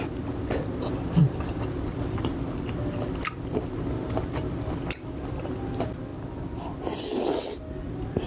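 Close-miked eating sounds: wet chewing with small mouth clicks, then a loud slurp of bún bò rice noodles near the end.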